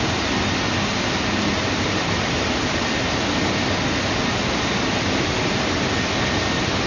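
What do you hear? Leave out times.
Tammermatic T700 Lux touchless rollover car wash running over a car: a steady, even rushing noise with a faint high tone held throughout.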